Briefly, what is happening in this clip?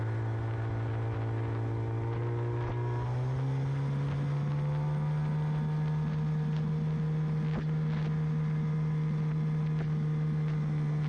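Tohatsu 25 hp outboard motor running with the boat under way.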